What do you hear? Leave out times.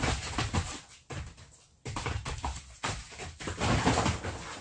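Two Jindo dogs, a grown dog and a puppy, play-fighting: the puppy's play growling, which sounds almost like singing, mixed with a plastic tarp crinkling under their paws.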